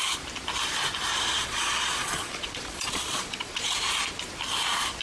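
Plastic grooming brush drawn through a cat's fur in repeated soft, scratchy strokes, with a sharp click about three seconds in.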